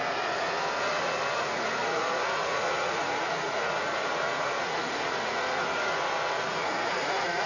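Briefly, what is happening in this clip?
A 50 W fiber laser engraver is marking text into a black-coated aluminum card, making a steady buzzing, hissing sound whose pitch wavers as the beam scans.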